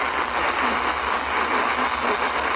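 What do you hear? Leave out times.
Steady static hiss from an Eton portable radio's speaker, with no broadcast coming through.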